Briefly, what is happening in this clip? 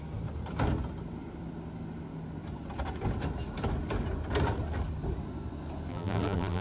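Mack LR garbage truck's diesel engine running with the automated arm's hydraulics working as it lifts and tips recycling carts into the front-mounted can.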